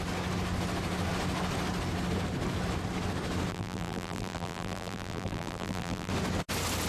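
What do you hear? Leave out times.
Stacking conveyor equipment running: a steady low machine hum under a dense, crackly rattling noise.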